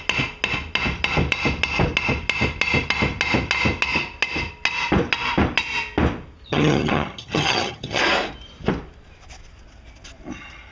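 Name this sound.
hammer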